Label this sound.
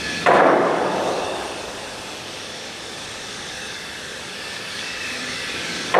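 struck saw blade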